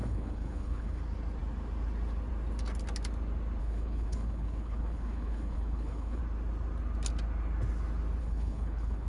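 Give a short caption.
A Skoda Octavia's engine idling steadily, heard from inside the cabin, with a few faint clicks.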